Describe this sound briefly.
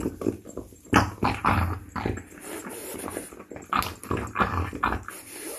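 A dog gnawing on a bone, with irregular clicks and scrapes of teeth on bone.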